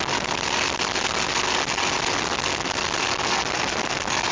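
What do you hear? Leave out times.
Motorcycle cruising at steady speed, its engine a faint, even hum under loud, constant wind rush over the camera microphone. The recording is harsh and overdriven because the camera's sound level was set too high.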